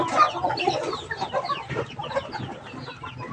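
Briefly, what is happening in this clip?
A flock of young heritage chickens clucking and chirping continuously as they peck at feed in a wooden trough, with scattered sharp clicks of beaks striking the feed and trough. A steady low hum runs underneath.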